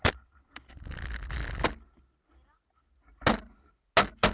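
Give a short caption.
A series of sharp knocks and cracks, about a dozen, scattered irregularly, between bursts of rushing noise.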